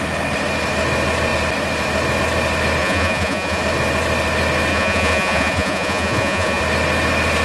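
Concrete mixer truck's diesel engine idling steadily, with a thin steady high whine running above the low engine hum.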